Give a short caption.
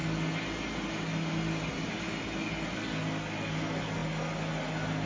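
Kubota BX compact tractor's three-cylinder diesel engine running steadily as the tractor drives along a gravel road.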